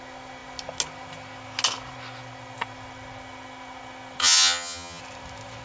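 A few light clicks and knocks of handling, then a single short, loud crackling hiss of an electric welder striking a tack weld on the steel scooter frame, dying away within about half a second; a faint steady hum runs underneath.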